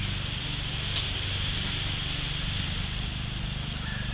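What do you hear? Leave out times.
Steady rushing of a river flowing down toward rapids.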